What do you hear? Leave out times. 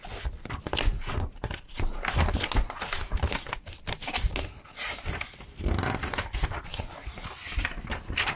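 Pages of a book being turned quickly one after another, a continuous run of short papery swishes and flicks.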